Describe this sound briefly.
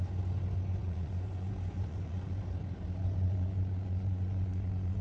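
Small rice combine harvester's engine running steadily as it cuts through standing rice, a constant low drone.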